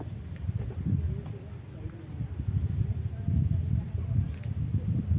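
Insects chirring in one steady high-pitched drone, over a low, uneven rumble that is the loudest thing throughout.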